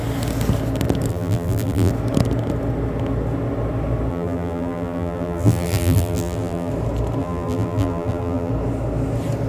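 Steady low mechanical hum, like an engine or motor running, with a few sharp knocks and brief rustles about one, two and a half and six seconds in.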